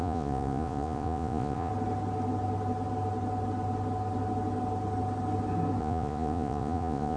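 Refrigerated drinks vending machine running: a steady hum with a clear pitched tone held above it, unchanging throughout.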